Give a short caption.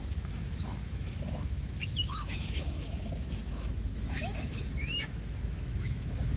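Young macaques giving short high-pitched squeaks and squeals, several separate calls with quick pitch slides, over a steady low rumble.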